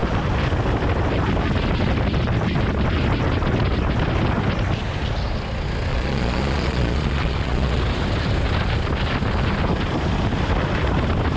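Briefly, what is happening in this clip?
Sodi RT8 rental kart's 390 cc single-cylinder four-stroke engine running under load, heard from the driver's seat, with heavy wind noise on the microphone.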